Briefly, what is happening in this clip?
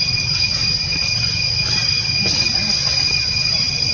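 Steady, high-pitched insect drone over a low rumble of background noise.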